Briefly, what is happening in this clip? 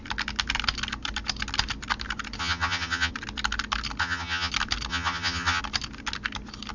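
Typing on a Razer Huntsman Mini 60% keyboard with red linear opto-mechanical switches, whose stems carry silicone dampening strips. Single keystrokes with short pauses come first.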